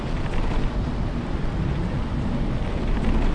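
Wind buffeting a helmet-camera microphone, with the rolling rumble of a mountain bike's tyres on pavement.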